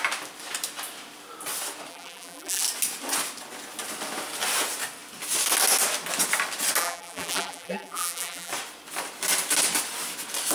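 Packaging being handled and pulled from a box: bouts of rustling and clicking with quieter gaps between.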